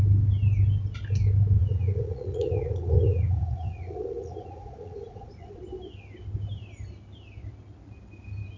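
A bird singing a string of short falling notes, about one or two a second, with one longer level note near the end. Beneath it a low rumble of distant highway traffic fades over the first few seconds.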